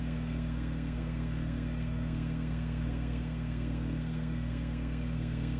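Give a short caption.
Microwave oven running at full power: a steady, loud hum and whir from its transformer, magnetron and fan, with a faint regular pulsing underneath.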